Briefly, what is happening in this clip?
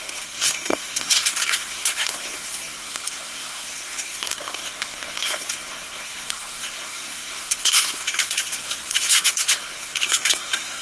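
Scattered small clicks, taps and rattles of hardware being handled: a small adjustable wrench, hex keys and metal nuts working against a 3D-printed plastic frame, with a few quick clusters of clicks.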